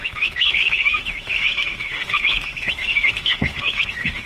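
A brooder full of Ross broiler chicks peeping, many high chirps overlapping without a break. Two soft low knocks come near the end.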